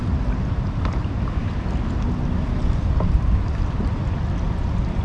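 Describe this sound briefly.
Steady low rumble of wind on the microphone, with small waves slapping against the kayak's hull.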